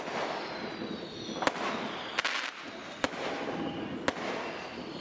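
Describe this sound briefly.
Fireworks going off.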